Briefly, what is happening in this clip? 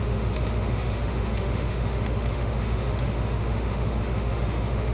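Diesel locomotive running along the line, a steady engine drone under the rumble of the wheels on the rails.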